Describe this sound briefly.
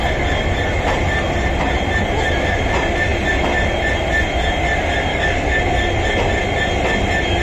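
Passenger train of ICF coaches rolling past as it pulls out of the station, the wheels rumbling steadily on the rails with a thin high squeal running through it.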